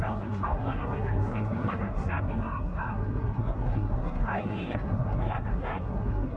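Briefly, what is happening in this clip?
Steady low road and engine drone inside a vehicle cabin at highway speed, with a voice talking over it throughout.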